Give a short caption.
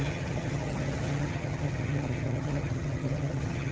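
Steady low drone of a lorry's engine and tyres at motorway speed, heard from inside the cab.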